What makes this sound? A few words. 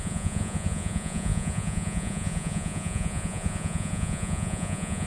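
engine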